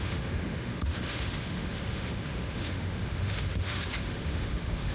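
Hand tool scratching and digging into garden soil while weeding out Bermuda grass roots, in short scrapes, with a sharp knock about a second in and a softer one near the end.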